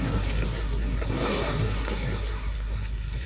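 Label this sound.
water splashing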